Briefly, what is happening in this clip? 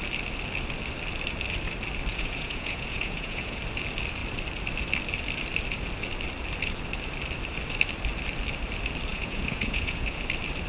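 Underwater ambient sound picked up by a camera in its waterproof housing: a steady faint hiss with fine crackling and a few sharper clicks.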